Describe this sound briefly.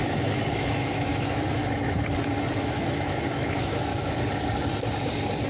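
An engine running steadily at idle, a low hum that stays even throughout.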